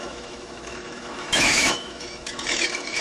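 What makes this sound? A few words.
drill press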